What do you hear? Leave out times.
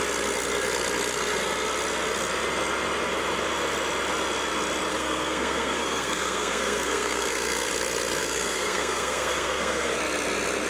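Engine of a small amphibious swamp tractor running steadily as it works through mud and water, its note wavering slightly with the load.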